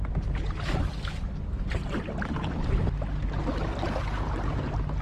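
Kayak paddle strokes: water splashing and dripping off the paddle blades in an irregular patter, over a low steady rumble.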